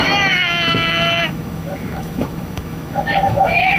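A long meow-like call, held about a second and a half and falling slightly in pitch, then a shorter one near the end.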